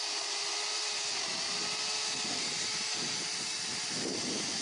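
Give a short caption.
Corded INTERTOOL DT 2204 electric chainsaw starting up and cutting through a log, its motor whine wavering as the chain bites into the wood.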